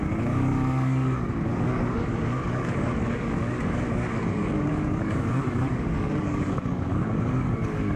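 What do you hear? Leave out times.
Polaris Switchback Assault 850 snowmobile's two-stroke twin engine running while riding.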